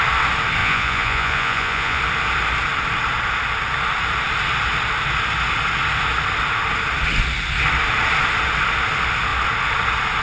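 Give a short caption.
Steady wind rushing over the camera microphone as a speedrider flies fast over the snow, a constant airflow hiss with a low rumble beneath it. One short knock comes late on.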